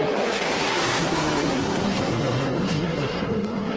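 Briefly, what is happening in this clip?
F-16 Fighting Falcon jet passing close overhead.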